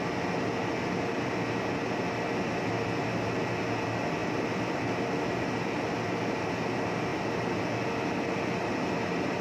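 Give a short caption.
Steady drone of a blown-film plastic extrusion line running, with a couple of constant hum tones over even machine noise and no change throughout.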